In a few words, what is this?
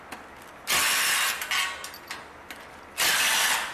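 cordless drill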